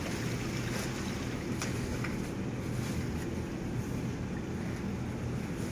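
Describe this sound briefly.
Steady droning background noise with a low hum, like a motor or fan running, and a few faint soft clicks.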